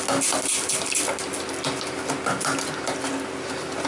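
Metal ladle stirring coconut cream and red curry paste in a stainless steel wok, frying the cream until its oil starts to separate. Faint scattered clicks and scrapes of the ladle against the pan sound over a low, steady hum.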